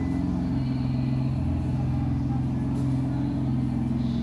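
Nissan GT-R R35's twin-turbo V6 idling steadily, a low even rumble with no revs.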